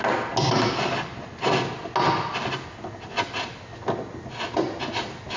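Fiberglass race bodywork and its fasteners being handled: a string of short, irregular scrapes, rubs and light knocks as bolts are started finger tight into the panel.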